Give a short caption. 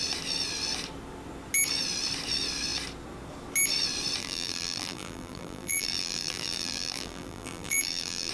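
CADD Legacy ambulatory infusion pump priming IV tubing with the prime button held down.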